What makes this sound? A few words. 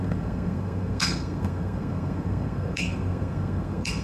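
budgie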